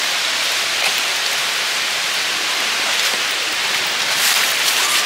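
Outdoor ambience: a steady hiss with brief rustles and crackles, one short sharp one just over half a second in and a cluster of them around four and a half seconds in.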